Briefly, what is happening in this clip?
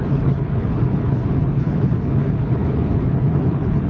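Steady low drone of engine and airflow noise inside the cabin of an Airbus A340-600 with its four Rolls-Royce Trent 500 engines, as heard from an economy window seat in flight.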